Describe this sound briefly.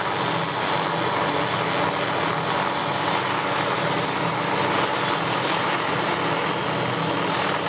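Hughes 500 helicopter running steadily, its turbine engine and rotor making a constant loud drone while it pulls line through the stringing blocks.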